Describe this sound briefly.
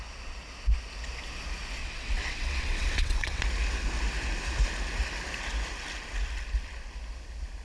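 Sea water splashing and sloshing against a GoPro's housing at the surface in the surf, over a steady low rumble.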